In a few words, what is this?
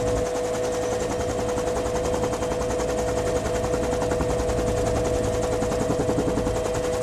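minigun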